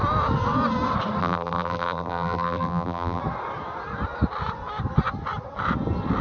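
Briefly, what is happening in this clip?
A flock of free-range laying hens calling together: a steady chorus of many overlapping clucks and squawks.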